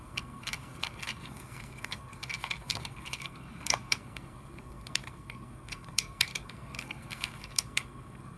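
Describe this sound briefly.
Plastic buttons on a handheld Bluetooth VR remote being pressed to control a paired phone.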